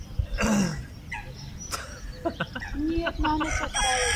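A rooster crowing: one long call that starts near the end, after a few short clucks.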